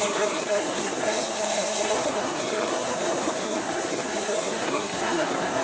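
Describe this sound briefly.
Electric motor and pusher propeller of a Multiplex Easystar RC plane running steadily in flight: a constant whine, heard from a camera strapped to the airframe, with wind rushing and buffeting over it.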